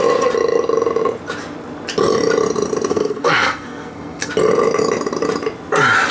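A man belching five times in a row, three long burps of about a second each and two shorter ones that drop in pitch, from a stomach full of White Castle sliders.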